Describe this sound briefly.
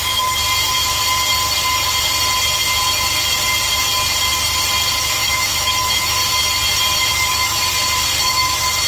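Brake disc lathe skimming a new Zimmermann brake disc: a steady high whine over a constant hiss. The disc is being machined true because it developed runout.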